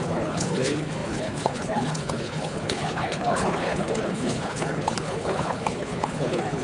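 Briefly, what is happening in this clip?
Plastic 4x4 speed cube being turned fast: a continual run of small, sharp clicks over the chatter of a crowded competition hall.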